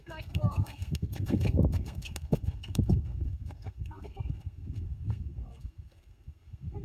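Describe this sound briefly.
Hoofbeats of a horse cantering on a longe line over sand footing.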